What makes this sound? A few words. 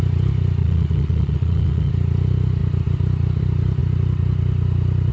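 motorcycle engine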